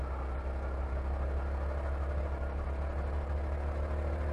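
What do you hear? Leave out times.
Go-kart engine heard from the driver's seat, revving up with a rising pitch.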